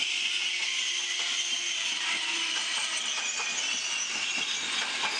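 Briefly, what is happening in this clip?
Trenitalia passenger coaches rolling past at speed.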